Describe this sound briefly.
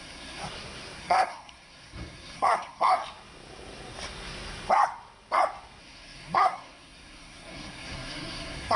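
A dog barking repeatedly.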